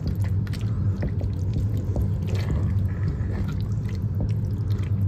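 Spaghetti in thick tomato sauce being stirred with a silicone spatula in a nonstick pan: wet squelching and many small irregular clicks and pops from the hot, thickening sauce. A steady low hum runs underneath.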